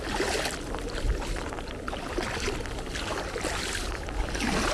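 Bare feet wading through ankle-deep seawater on a tidal flat, a splash with each step about once a second, over a low wind rumble on the microphone.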